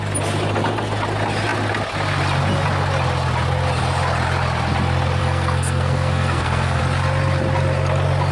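Diesel engine of heavy earthmoving machinery running steadily, its note stepping up and getting louder about one and a half seconds in.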